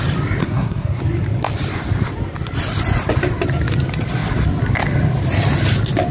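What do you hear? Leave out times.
Dry crumbly sand-and-cement mix being crushed in the hands and let fall into a plastic bowl: gritty crunching and falling grains with scattered sharp crackles, a few louder snaps among them. A steady low hum runs underneath.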